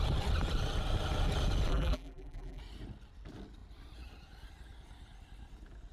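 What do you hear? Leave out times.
Brushless electric motor of a radio-controlled truck whining loudly.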